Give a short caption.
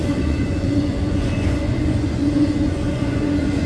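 CSX intermodal freight train's container cars rolling past: a steady rumble of steel wheels on the rails.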